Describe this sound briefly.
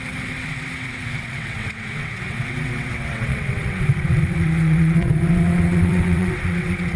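Car engine accelerating hard and easing off by turns, its pitch rising and falling as it is driven through a cone course.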